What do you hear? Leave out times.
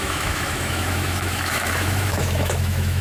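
Toyota Tundra pickup's engine running steadily at low revs while backing a boat trailer down a launch ramp, with a few faint clicks.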